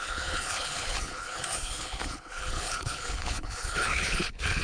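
Ice auger drilling a hole through lake ice: a steady motor whine over the grinding of the blades, starting at once and cutting off just at the end.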